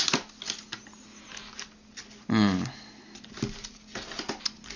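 Paper wrappers and takeout packaging handled at the table, crinkling and rustling with scattered light clicks. A short hum of voice about two and a half seconds in.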